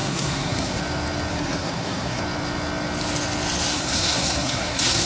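Trane XB13 outdoor air-conditioning condensing unit running: the condenser fan and compressor make a steady hum with one constant tone over a low rumble. A short knock sounds near the end.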